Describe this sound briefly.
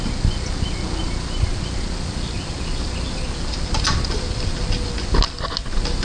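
A cat's paw tapping and scraping against the glass of a fish tank.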